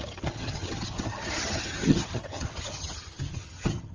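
Cardboard box and packing material being handled: rustling and scraping as a boxed item is lifted out of a shipping carton, with a few dull knocks, one right at the start, one about two seconds in and one near the end.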